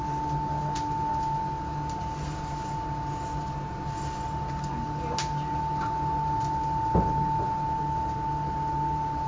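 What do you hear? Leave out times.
Electric fan motor running steadily: a constant high whine over a low hum. A few sharp metal clicks sound over it.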